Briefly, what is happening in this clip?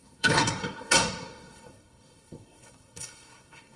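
A metal frying pan set down on a gas stove's metal grate.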